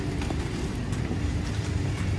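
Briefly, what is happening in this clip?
Supermarket ambience in an aisle of refrigerated display cases: a steady low rumble with a constant hum, and a few faint clicks.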